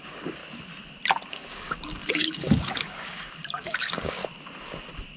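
Knocks, scrapes and a dull thump from a dog shifting and turning around inside a canoe, its paws and body bumping the hull, with the heaviest bump about halfway through.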